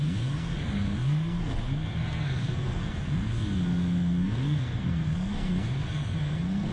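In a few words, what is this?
jet ski engine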